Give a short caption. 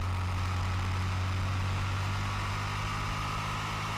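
Motorcycle engine running loud and steady at speed through a long bend.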